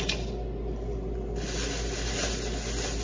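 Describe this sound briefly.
Plastic bag rustling and crinkling as it is handled.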